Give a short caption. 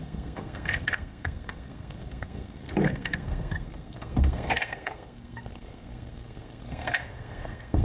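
Manual caulk gun being squeezed as a sealant bead is laid.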